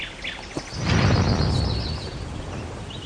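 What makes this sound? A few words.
birds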